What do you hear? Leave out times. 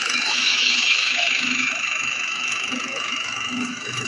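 Bench drill press running with its bit cutting steadily into a steel khurpa blank, a continuous grinding of the bit in the metal.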